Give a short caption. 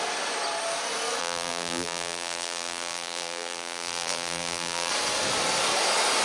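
Tractor engines running steadily at a silage clamp. First a JCB Fastrac 4220 runs while its 18-tonne Bailey trailer tips grass.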